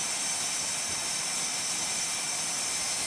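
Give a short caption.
Jet engines of F/A-18 Super Hornets running on a carrier flight deck: a steady rush of noise with several high turbine whines. The whines jump in pitch abruptly a few times.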